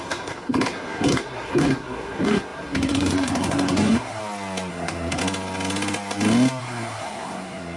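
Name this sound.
dirt bike engine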